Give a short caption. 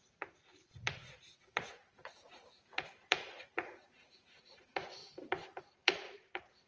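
Chalk writing on a blackboard: faint, irregular taps and scratches as each letter is stroked out.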